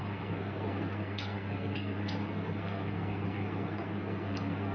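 A few short, sharp clicks and taps as fingers mix rice on a steel plate, the loudest about one and a half seconds in, over a steady low hum.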